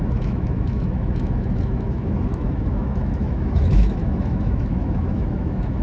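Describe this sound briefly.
A car cruising steadily, its engine and tyre drone unchanging.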